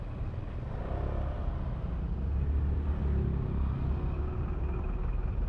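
Road traffic: car and scooter engines running in slow city traffic, heard from among the vehicles as a steady low rumble that is heaviest in the middle.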